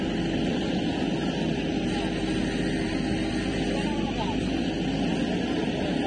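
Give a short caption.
JCB 3DX backhoe loader's diesel engine running steadily under load while the backhoe arm works.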